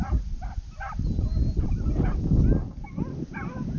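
Several hunting beagles baying in quick, overlapping calls, over a loud, uneven low rumble.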